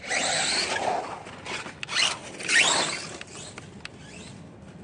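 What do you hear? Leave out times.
Redcat Racing Caldera radio-controlled short course truck driving on a grass lawn, its motor whining in repeated bursts of throttle as it speeds up and slows down.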